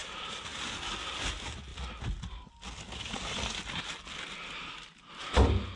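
Plastic bags of bread and produce rustling and crinkling as food is grabbed and shifted, with small knocks throughout and one sharp thump about five and a half seconds in.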